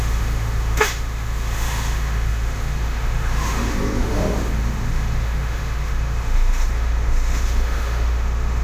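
Steady low drone of a moving truck's engine and road noise heard inside the cab, with a vehicle horn tooting once, briefly, about three and a half seconds in, and a sharp click a little over half a second in.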